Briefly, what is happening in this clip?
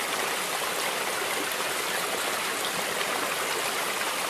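Rocky mountain stream flowing steadily over small cascades, an even rushing hiss of falling water.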